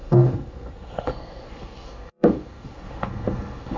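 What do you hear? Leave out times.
A string of light clicks and knocks, like objects being handled or set down on a table.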